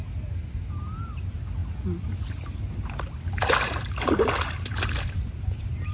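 Pond water splashing and sloshing for about a second and a half, starting about three and a half seconds in, over a steady low outdoor rumble.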